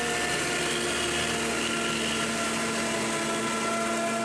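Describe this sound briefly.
Claas Jaguar 965 forage harvester chopping maize: the steady drone of its engine and cutting and blowing gear, together with a Fendt tractor running close alongside.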